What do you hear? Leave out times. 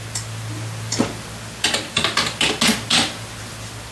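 Typing on a computer keyboard: a few scattered key clicks.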